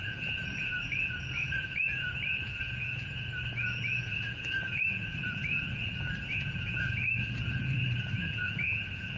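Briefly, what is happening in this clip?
Chorus of coqui frogs: many overlapping two-note chirps.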